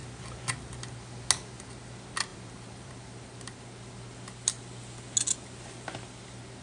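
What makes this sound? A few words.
lock pick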